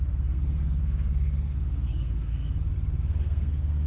Geinegge, Hamm, Germany - borderline mix at the Geinegge
i’m sitting on a bench right at a local stream know as “Geinegge”; it’s a small strip of land along the stream, in parts even like a valley, re-invented as a kind of nature reserve… immediately behind me begins a seizable industrial area… listening to the seasonal mix the borderline creates...
8 May 2015, 14:55